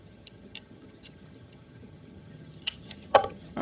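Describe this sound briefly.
Sparse, faint clicks and taps of wooden toy car blocks and plastic wheels being handled and pressed together.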